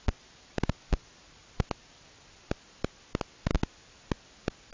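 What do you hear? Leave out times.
Serotine bats clicking at their roost: irregular sharp clicks, some single and some in quick clusters of two to four.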